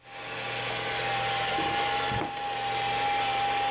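Robot vacuum cleaner running: a steady high whine over a low motor hum, rising quickly at the start, with a single knock about two and a half seconds in.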